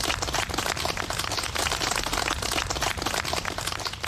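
A small group of people applauding, steady irregular hand claps.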